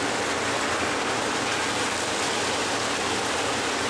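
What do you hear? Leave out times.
Steady, even rushing background noise with a faint low hum underneath and no distinct events.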